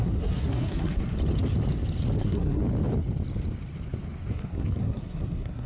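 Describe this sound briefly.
Douglas DC-3 Dakota's twin radial piston engines running as the aircraft taxis, a rough, steady propeller drone that swells and eases a little in loudness.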